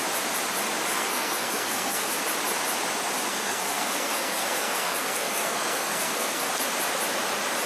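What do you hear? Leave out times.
Insects chirping in fast, evenly repeating pulses over a steady hiss of background noise.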